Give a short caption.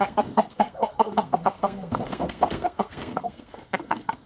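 Live chickens packed in a wire cage clucking in quick runs of short, repeated calls.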